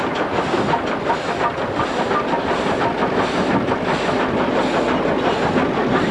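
Steam locomotive working past at close range: the rhythmic chuff of its exhaust with hissing steam from the open cylinder drain cocks.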